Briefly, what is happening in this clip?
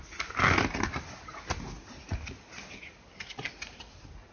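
A paper CD booklet being handled and slid into a clear plastic jewel case.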